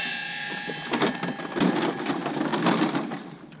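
A stainless steel pail knocks and rings, several clear tones fading over about a second and a half, while charcoal briquettes are tipped out around the outer ring of an Orion cooker, clattering in scattered clicks and knocks.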